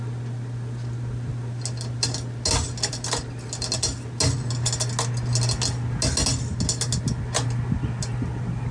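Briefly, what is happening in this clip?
Hunter Discovery 48-inch ceiling fan running with a steady low motor hum. Irregular sharp clicks and ticks sound over it.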